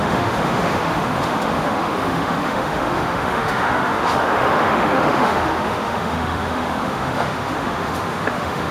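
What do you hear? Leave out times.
Road traffic noise.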